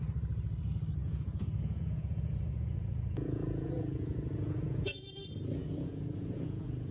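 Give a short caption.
Motorcycle engines running steadily at low speed, a continuous low hum.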